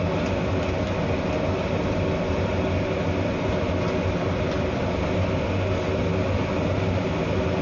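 Steady hiss of a gas burner under a pot of water at a rolling boil, with a faint low hum running through it.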